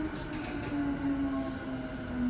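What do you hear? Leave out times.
Electric commuter train heard from the cab: the traction motors' whine falls slowly and steadily in pitch as the train slows. Under it run the rumble of the wheels and scattered rail-joint clicks.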